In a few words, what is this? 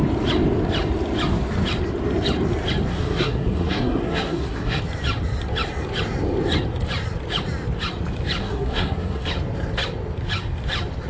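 fishing reel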